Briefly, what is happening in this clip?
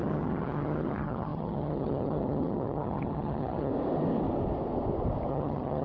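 Whitewater rapids rushing and crashing around a kayak as it runs them, a steady loud roar of churning water close to the microphone.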